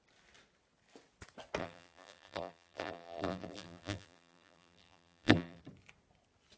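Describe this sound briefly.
A small plastic bottle of polyurethane rubber resin (part A) shaken hard by hand.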